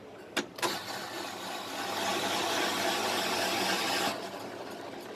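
Electric ice shaver: two sharp clicks, then the motor and blade shaving a block of ice for about three and a half seconds, a loud even rasp over a steady hum that stops suddenly.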